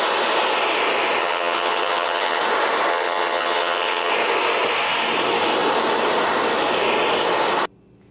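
Acetylene torch flame hissing steadily as it heats a sterling silver strip to a glow, annealing it before rolling; the hiss stops abruptly near the end.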